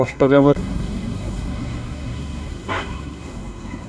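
A vehicle horn gives one short toot about three seconds in, over a steady low engine hum. A man's voice speaks briefly at the start.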